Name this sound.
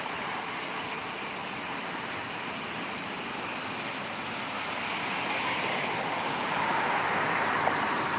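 traffic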